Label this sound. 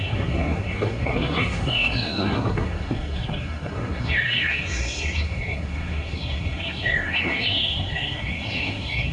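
songbird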